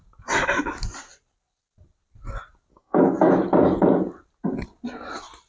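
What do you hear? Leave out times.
Young men laughing in short bursts, several times.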